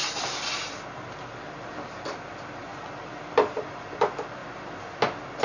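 Kitchen clatter: a brief hiss at the start, then a handful of sharp clicks and knocks of utensils and dishware set down and handled on the counter, the loudest about three and a half seconds in.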